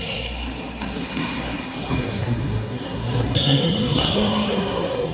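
Indoor five-a-side football in a sports hall: trainers squeak sharply on the hall floor several times, with thuds of the ball being played, echoing around the hall.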